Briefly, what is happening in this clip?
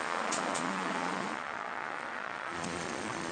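City street traffic: a steady wash of road noise with cars driving past.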